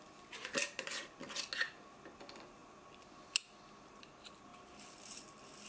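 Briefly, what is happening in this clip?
Clinks and clatter of a glass jar being handled and opened.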